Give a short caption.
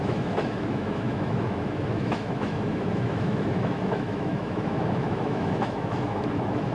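Passenger train running along the track, heard from inside the carriage.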